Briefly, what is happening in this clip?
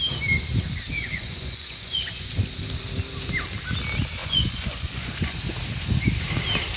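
Soft, irregular footfalls of a horse and a person walking on grass, with small birds chirping briefly and repeatedly in the background.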